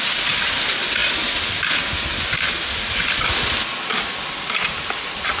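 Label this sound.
insect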